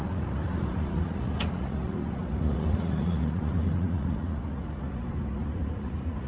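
Truck diesel engine idling, a steady low rumble, with one sharp click about one and a half seconds in.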